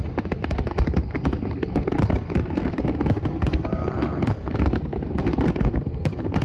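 Aerial fireworks shells bursting in a dense, unbroken barrage of bangs and crackles, many a second, over a constant low rumble.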